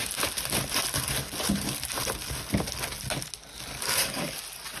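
Diamond painting canvas being rolled up by hand against its curl, crinkling and rustling with scattered small taps and clicks, to straighten the canvas and make it lie flat.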